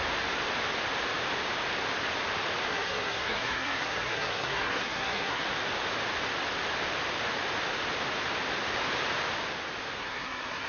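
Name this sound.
ambient noise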